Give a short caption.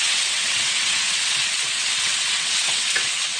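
Marinated pork belly and vegetables sizzling steadily in a frying pan over high heat while being stir-fried.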